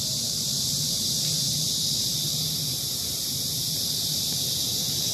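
A steady high-pitched hiss over a faint low hum.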